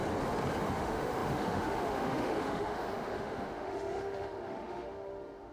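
NJ Transit express commuter train passing through at speed without stopping: a loud rush of steel wheels on the rails that begins to fade about halfway through as the train pulls away.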